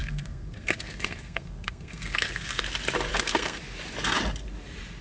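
Paper french-fry bags crinkling and rustling as they are handled, in irregular bursts with a few sharp ticks.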